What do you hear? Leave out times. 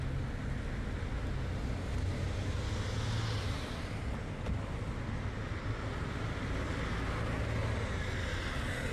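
Road traffic.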